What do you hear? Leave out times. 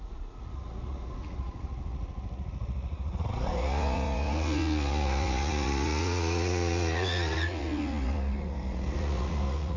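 Motor scooter engine and wind rush while riding.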